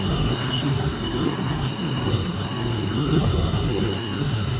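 Steady chorus of night insects trilling continuously, two high tones held without a break, over a faint low rumble.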